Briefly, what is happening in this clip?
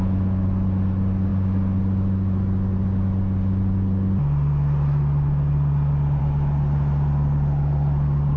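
Mitsubishi Lancer Evolution VIII's turbocharged 4G63 inline-four droning steadily at cruise, heard from inside the cabin.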